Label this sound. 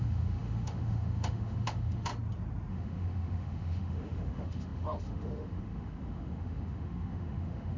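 car engine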